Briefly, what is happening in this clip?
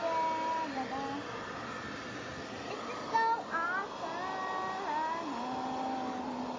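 Handheld hair dryer running steadily, blowing on damp plush toys to dry them, with a few short stretches of voices over it.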